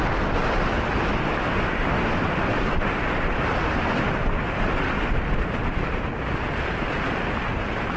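Steady wind rush buffeting a helmet camera's microphone as the horse gallops, with a low rumble underneath.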